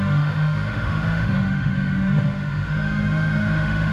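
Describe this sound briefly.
A Triumph sport motorcycle's engine running hard at high revs, heard from on the bike with wind rush over the microphone. Its pitch shifts and steps with throttle and gear changes early on.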